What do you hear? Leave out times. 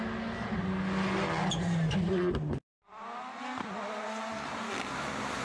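Rally car engines at speed.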